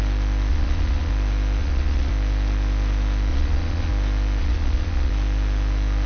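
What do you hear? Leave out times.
Steady electrical hum with a stack of even buzzing overtones, typical of mains hum picked up by a computer microphone.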